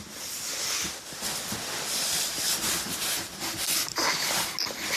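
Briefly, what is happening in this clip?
Cat moving about on a cardboard box: scuffing, scratching and rubbing on the cardboard close to the microphone, with several knocks and thumps.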